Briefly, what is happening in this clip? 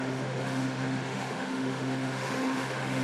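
An engine running steadily: a low, even hum with a fainter higher tone above it, over a haze of outdoor noise.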